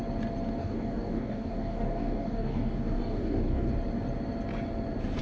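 Steady low rumble and hum inside a minivan's cabin with the vehicle running, with one faint constant tone.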